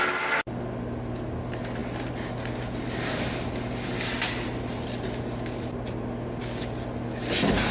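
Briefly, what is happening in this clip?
Wood-router spindle on a homemade gantry CNC router cutting a template out of OSB sheet: a steady high-speed whine with cutting noise.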